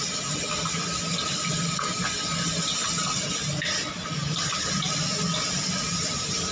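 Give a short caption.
Bare hands squishing and rubbing marinated beef short ribs in a stainless-steel bowl: wet squelching, over a steady low hum.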